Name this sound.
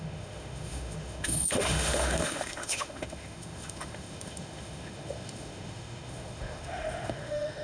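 rooster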